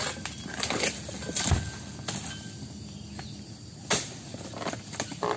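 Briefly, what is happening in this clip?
Oil palm harvesting with a hooked sickle on a long pole (egrek): repeated sharp knocks and scrapes as the blade hacks at the fronds and fruit-bunch stalks.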